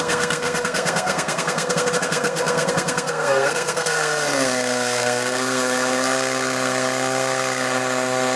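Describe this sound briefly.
Portable fire pump's engine running at idle.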